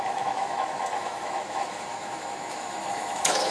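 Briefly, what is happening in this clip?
Bench drill press running with a steady motor hum while its bit is fed into a metal plate clamped in a vise, with a few sharp metallic sounds of the bit cutting.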